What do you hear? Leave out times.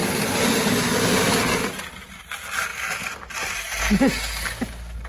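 Wide snow pusher shovel scraping along a concrete garage pad, pushing a load of snow.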